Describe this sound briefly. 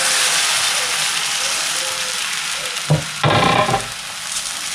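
Crepe batter sizzling in a hot oiled frying pan.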